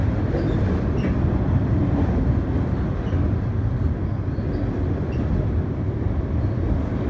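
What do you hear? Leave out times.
Freight train of enclosed autorack cars rolling past, a steady rumble of steel wheels on the rails that holds at the same level throughout.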